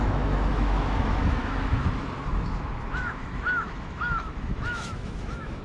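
Wind rumbling on the microphone. Then, about two and a half seconds in, a bird calls six times in a quick, even series of short caws.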